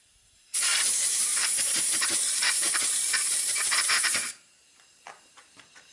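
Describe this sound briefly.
Compressed-air blow gun blasting air through the chambers of a black-powder revolver cylinder: two short hissing bursts.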